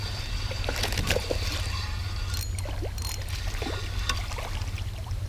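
Spinning reel being cranked as a small largemouth bass is reeled in, the fish splashing at the surface, with scattered clicks over a steady low rumble.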